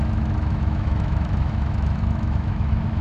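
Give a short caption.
David Brown tractor diesel engines running steadily under load while working maize stubble with a plough and a rotavator.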